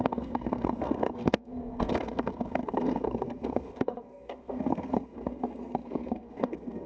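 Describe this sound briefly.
Bicycle rolling fast over a rough dirt-and-grass trail, picked up by a camera clamped to the handlebars: a continuous rumble of tyres on the ground, with rapid rattling and knocking of the bike and camera mount over the bumps.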